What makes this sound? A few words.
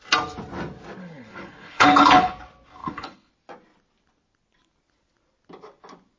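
reciprocating saw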